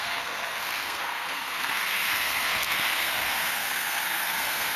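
A peloton of racing bicycles sweeping past close by: a hiss of tyres on asphalt and whirring chains and freewheels that builds over the first two seconds, then holds steady.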